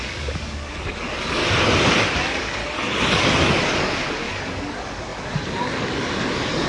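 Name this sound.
waves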